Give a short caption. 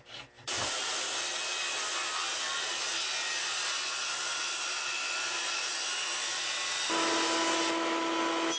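Porter-Cable benchtop jointer running and planing an eastern red cedar board.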